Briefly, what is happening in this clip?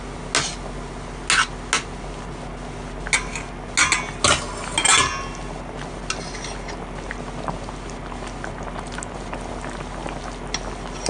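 A metal spoon clinking and scraping against a stainless steel pot while stirring a thick stew, in irregular clusters of knocks.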